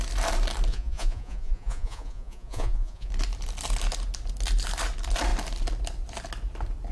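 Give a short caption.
Foil trading-card pack wrappers crinkling and tearing as they are opened by hand, in irregular bursts.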